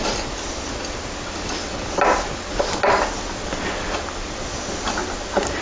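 Small metallic clicks as a screw is handled and fitted into a hole in a black metal mounting bracket on a pin-fin heatsink. Two clearer clicks come about one and a half and two and a half seconds in, with a few fainter ticks near the end.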